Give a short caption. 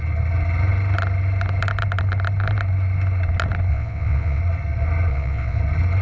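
1987 Suzuki Quadrunner LT300E ATV's single-cylinder four-stroke engine running under way on a dirt trail, its note shifting up and down a few times.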